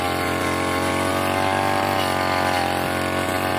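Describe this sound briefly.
Brush cutter engine running at working speed while its circular blade cuts through dense grass and saplings, the engine pitch wavering up and down under the changing load.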